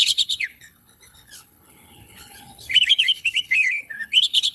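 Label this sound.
magpie-robin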